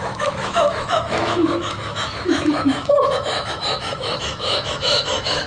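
Pool water splashing and lapping softly around a baby and adult, with short gasps and breathy little voice sounds scattered through.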